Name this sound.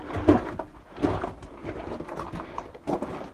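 footsteps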